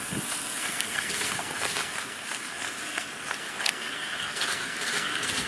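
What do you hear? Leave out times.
Steady outdoor ambience of open grassland: an even hiss of wind and field noise, with a few faint clicks and two brief low knocks.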